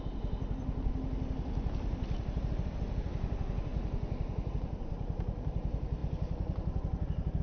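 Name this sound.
motorcycle engine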